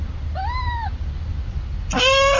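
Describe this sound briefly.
Scottish Fold mother cat meowing.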